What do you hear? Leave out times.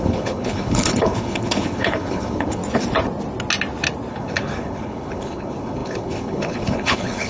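Scattered light metallic clicks and taps, irregular and quiet, as mounting screws are handled and started by hand into a mower's steel idler pulley bracket.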